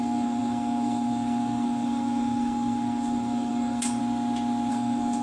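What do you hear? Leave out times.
A steady electrical hum with a few faint clicks and light scraping as hands dig through loose sandy substrate in a plastic tub while searching for eggs.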